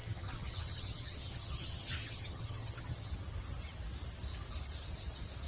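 Crickets chirring in a continuous high-pitched chorus, with a faint low rumble underneath.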